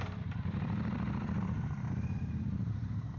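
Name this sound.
motorcycle engine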